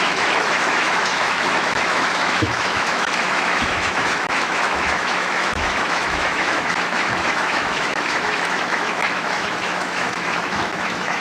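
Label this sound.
applause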